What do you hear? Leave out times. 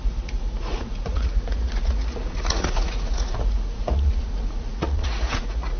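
Clear plastic shrink wrap being torn and crinkled off a trading-card hobby box.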